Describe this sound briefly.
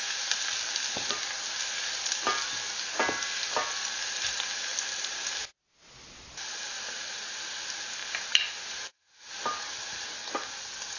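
Scallion whites and chopped garlic sizzling in sesame oil in a stainless steel pot, stirred with a wooden spoon that scrapes and taps against the pot.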